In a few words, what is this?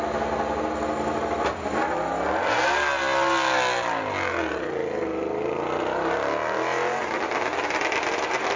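motorcycle engine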